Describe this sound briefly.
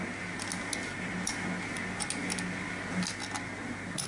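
Small plastic and metal clicks and taps as a battery is handled and pushed into the battery compartment of a BRIO toy locomotive, irregular.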